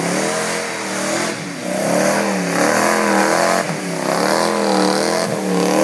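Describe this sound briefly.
Pickup truck engine revving hard, its pitch rising and falling over and over as the tyres spin through mud and water.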